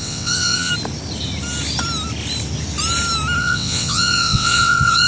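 Young kitten mewing over and over in a high, thin voice: several short mews, then longer drawn-out ones about two and a half seconds in and near the end, the last one wavering in pitch.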